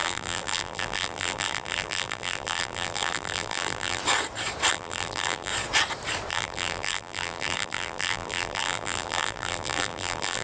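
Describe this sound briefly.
The spine of a Spyderco Bushcraft knife scraping along a wooden stick in quick, repeated strokes, shaving off fine wood curls for fire tinder.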